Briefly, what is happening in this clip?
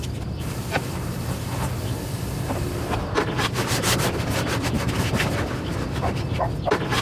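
Gloved hands mixing damp refractory mix of sand, perlite, cement and bentonite clay in a plastic mixing tub, with irregular scraping and gritty crunching as water is worked in to hydrate the clay.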